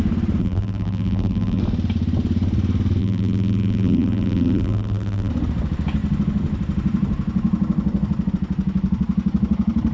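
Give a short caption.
Suzuki GSX250 motorcycle engine running at low speed in a low gear, its pitch rising and falling a little with the throttle.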